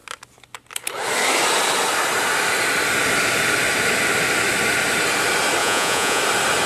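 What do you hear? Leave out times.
Panasonic EH-NA94 Nanocare hair dryer running.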